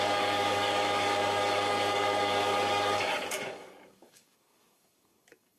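Metal lathe turning an aluminium workpiece under cut: a loud, steady machine drone of several held tones. It fades out about three and a half seconds in, leaving a few faint clicks.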